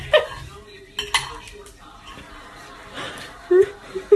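A few sharp clinks and knocks of hard dishware, spaced irregularly. The loudest comes about a third of a second in, and there are two short louder sounds near the end.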